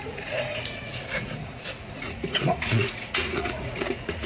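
Metal spoon scraping and scooping the wet flesh out of a watermelon shell: a rasping scrape with a few sharper knocks of the spoon near the middle.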